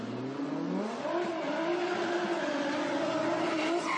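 A car engine revving up, its pitch rising and then holding steady. Near the end, tyres begin to squeal.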